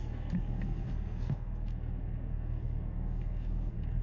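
Steady low drone of a Chevrolet Camaro ZL1's engine and road noise heard inside the cabin at low speed, with a sharp click about one and a half seconds in.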